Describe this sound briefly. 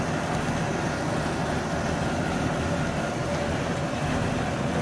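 Deutz-Fahr Agrolux 80 tractor's diesel engine running steadily under load, driving a Sakthiman Tusker rotavator through banana stalks.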